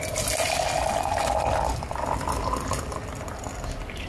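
Hot water being poured into a small stainless-steel turka, a soft splashing that is loudest between about one and two seconds in and then tapers off as the pour ends.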